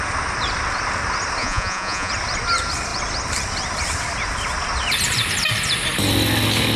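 Open-air evening ambience: many short, high, downward-sliding bird chirps over a steady background hiss. About a second before the end, a steady low hum with a few pitched tones starts suddenly.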